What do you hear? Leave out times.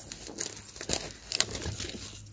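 Irregular rustling and crinkling with many light clicks and small rattles, from handling close to the microphone.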